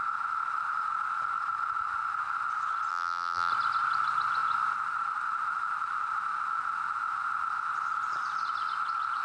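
Dense chorus of periodical cicadas (Magicicada), a loud, steady, continuous droning whine. Twice, a bird sings a short falling series of high notes over it.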